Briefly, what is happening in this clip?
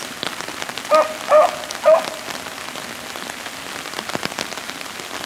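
Steady rain falling on the foliage.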